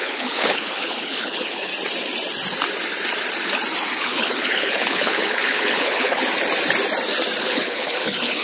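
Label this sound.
stream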